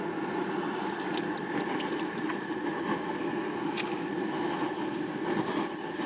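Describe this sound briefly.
Gas jet burner running steadily under a large boil pot.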